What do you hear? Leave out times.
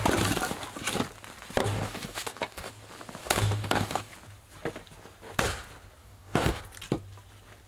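Firewood being split with an axe on a chopping block: a run of sharp wooden knocks and cracks at irregular intervals, with split pieces clattering onto the pile.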